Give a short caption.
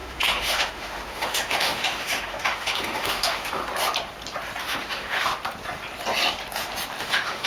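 A litter of five-week-old Rhodesian Ridgeback puppies eating together from one food bowl: a busy, irregular patter of small smacking and clicking sounds, with louder ones now and then.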